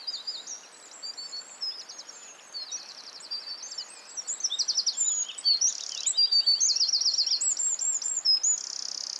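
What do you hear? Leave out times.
Several small songbirds singing together: fast high trills and quick chirping notes overlapping without a break, over a faint steady hiss.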